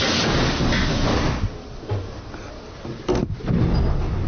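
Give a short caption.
Pneumatic doors of an EN57 electric multiple unit closing.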